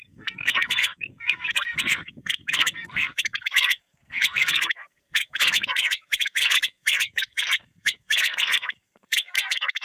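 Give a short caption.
Common quail (batair) calling over and over in rapid runs of short notes with brief gaps between them. It is a hunting-cassette recording of the kind played as a lure to draw quail into nets.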